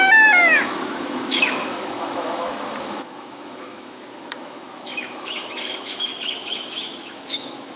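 Birds calling: a run of loud arching calls in the first second and another shortly after, then, after an abrupt drop in level a little past three seconds, fainter quick chirps. A single sharp click comes about halfway through.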